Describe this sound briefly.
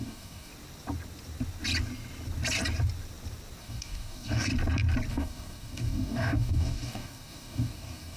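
Irregular knocks, thumps and rattles of fishing gear, a landing net and a long plastic measuring board, being handled against a plastic fishing kayak.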